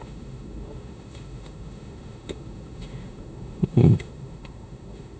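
Soft chewing and wet mouth clicks from a man eating a spongy doughnut ring, with one brief, louder, low mouth sound about two-thirds of the way through.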